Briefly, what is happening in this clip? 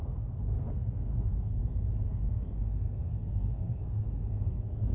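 Steady low rumble of a car driving on a snow-covered road.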